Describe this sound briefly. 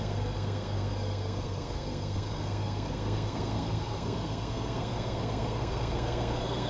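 BMW R1200GS flat-twin engine running steadily at road speed, recorded on the moving bike with heavy wind rush on the microphone.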